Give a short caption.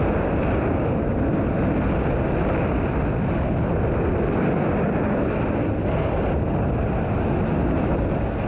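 Motorcycle riding at speed: steady rush of wind and engine drone.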